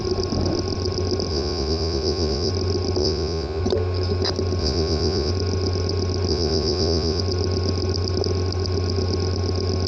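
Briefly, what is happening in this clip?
Hard disk drive with a physically damaged head-disk assembly, powered up.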